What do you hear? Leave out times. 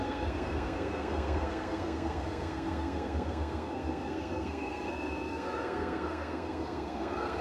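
A Jubilee line 1996 Tube Stock train running through a tunnel, heard from inside the carriage.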